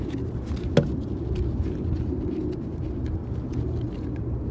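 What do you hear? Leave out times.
Hand crimping tool squeezing butt connectors onto trailer brake-magnet wires: faint ticks of handling.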